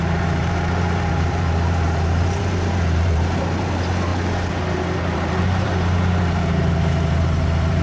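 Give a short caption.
Heavy diesel engine of a bulldozer running steadily and loud.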